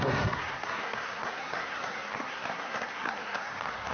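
Auditorium crowd applauding, a dense steady patter of many hands clapping, with a brief low rumble right at the start.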